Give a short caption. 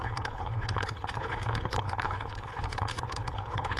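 Mountain bike riding fast over a gravel and dirt trail, picked up by an action camera on the bike or rider: steady tyre-on-gravel noise with constant small rattles and knocks from the bike.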